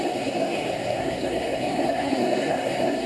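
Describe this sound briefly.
Shop-Vac wet/dry shop vacuum running steadily, its motor hum and the rush of air through the hose and floor nozzle holding at one even level.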